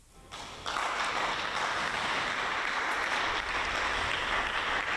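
Congregation applauding: the clapping starts about half a second in, swells within a second, then holds steady.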